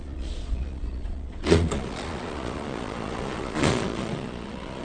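Metro carriage sliding doors opening: two sudden loud clunks about two seconds apart, over the steady low hum of the stopped train.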